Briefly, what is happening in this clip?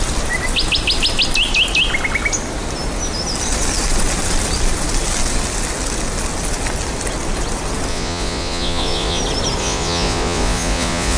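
Small songbirds calling and singing now and then over a steady outdoor hiss that swells and fades.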